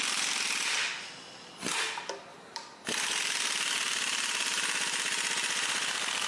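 Half-inch pneumatic impact wrench hammering the forcing screw of a harmonic balancer puller, drawing the balancer off the crankshaft. Two short bursts, then a long unbroken run from about two and a half seconds in.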